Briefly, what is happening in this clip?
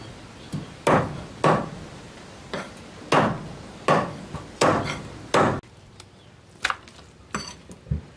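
Meat cleaver chopping a whole raw chicken into pieces on a wooden chopping block.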